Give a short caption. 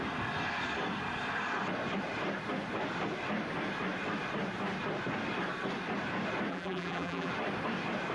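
Steam-hauled train running on the line.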